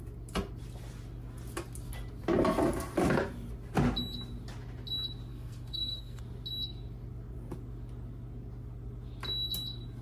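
Air fryer being loaded and started: scraping and a sharp clunk as the basket goes in and latches, then four short high beeps about a second apart as the control panel's buttons are pressed, and a longer beep and another near the end as it starts. A low whir of the fan rises just before the end.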